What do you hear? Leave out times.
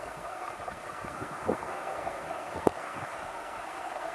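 Diesel train engine running steadily, faint and growing slightly louder as the train approaches.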